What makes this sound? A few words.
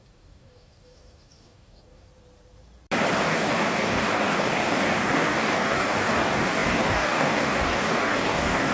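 stream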